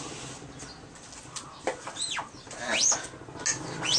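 Rubber squeegee squeaking as it is dragged across a silkscreen while white water-based base ink is laid on a T-shirt: several short, high squeaks that rise and fall in pitch in the second half, with a sharp knock shortly before the end.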